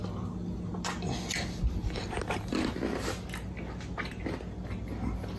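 A man chewing a bite of grilled steak dipped in wasabi sauce, mouth close to the microphone: faint wet smacks and soft clicks, busiest from about a half to three and a half seconds in.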